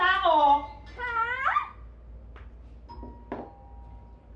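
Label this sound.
woman's voice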